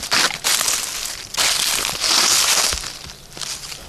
Culliford Tree Barrows, Dorset, UK - walking in leaves
Part of the Sounds of the Neolithic SDRLP project funded by The Heritage Lottery Fund and WDDC.